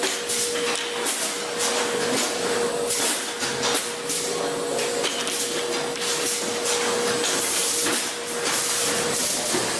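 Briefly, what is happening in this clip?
Schäfer & Flottmann automatic packaging machine running as it handles cardboard cases.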